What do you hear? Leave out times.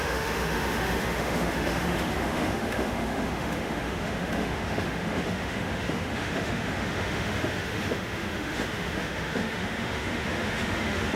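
Convoy of coupled diesel locomotives, a Class 56, Class 47s and Class 50 No. 50026 among them, passing close by, with engine hum under loud wheel-on-rail noise.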